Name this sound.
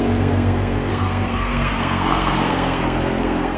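vehicle engine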